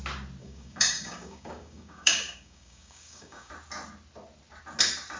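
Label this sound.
metal parts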